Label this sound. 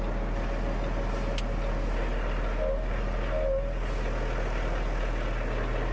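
mixer truck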